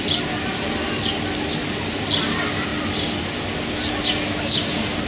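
Small birds chirping: short high chirps, often in pairs, every half second or so, over a steady low hum.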